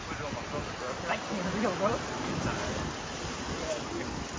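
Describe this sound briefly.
Wind buffeting the microphone with a steady rumble, over the wash of the surf.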